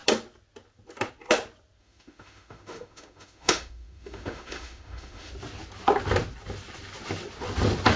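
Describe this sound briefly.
Handling noises of an RC car being unpacked from its cardboard box: irregular taps, clicks and rustling.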